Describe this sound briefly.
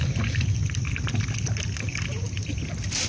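Mallard hen quacking now and then beside her ducklings, over a steady low rumble.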